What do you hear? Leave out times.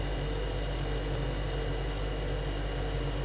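Ship's engine-room machinery running: a loud, unchanging low drone and din with a thin steady whine above it.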